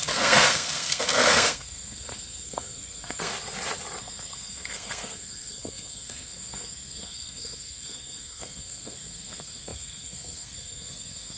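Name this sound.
broom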